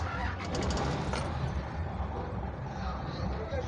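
Isuzu FRR truck's diesel engine being started with the ignition key and running at a steady idle, heard from inside the cab.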